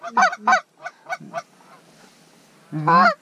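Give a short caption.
Canada goose honks and clucks.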